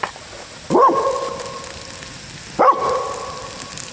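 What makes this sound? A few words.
dog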